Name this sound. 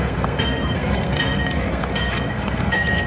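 train bell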